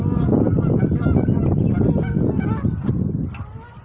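Geese honking repeatedly by the pond, with a low rumble of wind on the microphone underneath. The sound dies away shortly before the end.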